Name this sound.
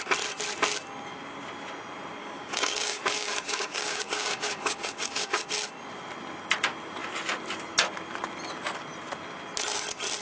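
welder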